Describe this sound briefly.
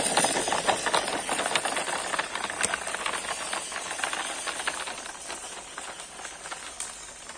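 RC model truck driving over ribbed concrete.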